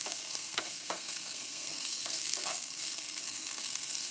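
Amaranth greens frying in a nonstick pan with a faint, steady sizzle, while a spatula stirs through them with several soft scrapes.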